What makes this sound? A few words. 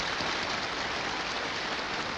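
crowd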